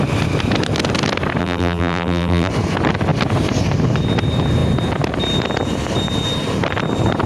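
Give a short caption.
Wind buffeting the microphone over the steady engine and tyre noise of a motorcycle being ridden at a constant speed.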